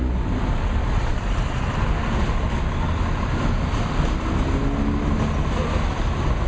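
Busy city street traffic: a steady low rumble of idling and passing vehicle engines over a continuous din.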